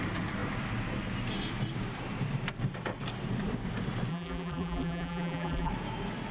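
Diesel vehicle's engine and road noise inside the cab as it rolls slowly into the fuel station, a steady low rumble with a few clicks about two and a half seconds in.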